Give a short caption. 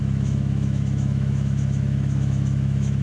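Engine of a ten-and-a-quarter-inch gauge miniature railway locomotive running steadily as it hauls its carriages, a loud, even low drone.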